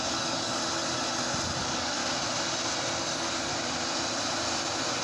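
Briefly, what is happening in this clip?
Distant self-propelled forage harvester chopping maize, with a tractor and trailer running alongside: a steady, even engine drone.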